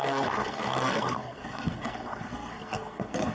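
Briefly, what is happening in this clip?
Beyblade spinning tops, Omega Dragonis 85XF and Driger V2, whirring and grinding across a plastic stadium floor, with many sharp clicks as they strike each other and the stadium wall.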